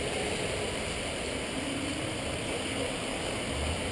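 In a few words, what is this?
vehicles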